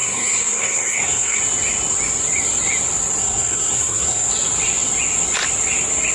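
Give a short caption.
Forest insects droning steadily at a high pitch, with a higher, on-and-off pulsing buzz above.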